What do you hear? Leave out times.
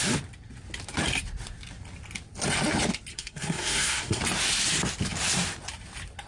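Box cutter slicing the packing tape on a large cardboard box: several strokes of scraping hiss with clicks and knocks between as the box is handled.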